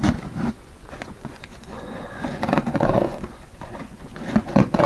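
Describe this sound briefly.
Cardboard shipping box scraping and rustling as it is moved and turned over.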